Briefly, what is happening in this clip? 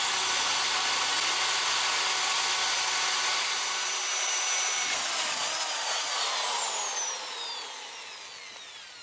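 Electric drill boring out a stubborn, rusted plain-steel bolt through a wooden canoe thwart.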